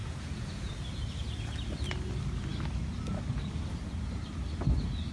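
Birds chirping over a faint, steady low rumble, with a sharp click about two seconds in and a dull thump near the end.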